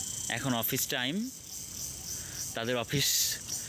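Steady high-pitched chorus of insects such as crickets, fading out about a second in.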